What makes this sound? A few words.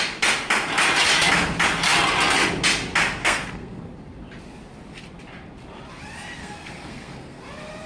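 knocking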